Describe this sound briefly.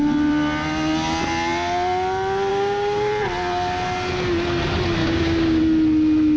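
2013 BMW S1000RR's inline-four sportbike engine heard from the bike itself at speed, its revs rising and falling through the corners.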